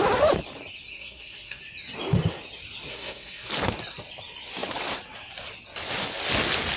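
Nylon tent fabric rustling and a knock as someone handles the tent's door flap while climbing out, over a steady high chorus of insects.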